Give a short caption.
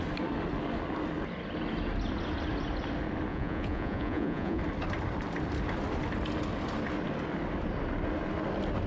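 Steady rumble and wind noise of a bicycle rolling over street paving.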